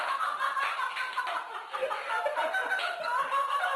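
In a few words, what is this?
audience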